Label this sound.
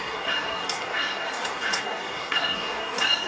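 locomotive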